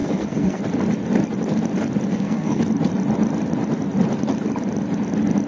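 Steady running noise of a car on a rough, partly gravel road: engine hum mixed with tyre and road noise.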